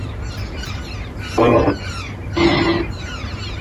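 Spirit box sweeping radio stations through a small JBL Bluetooth speaker: two short, choppy bursts of radio sound about one and a half seconds in and near three seconds, over a low hiss. The investigator takes them for a spirit's answer, "eu frequento" ("I attend").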